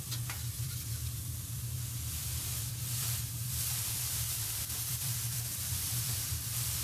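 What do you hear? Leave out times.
Bean sprouts sizzling on a hot teppanyaki steel griddle as they are stir-fried.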